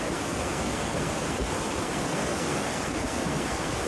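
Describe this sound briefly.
Steady rushing storm noise of wind and water, an even roar with no breaks.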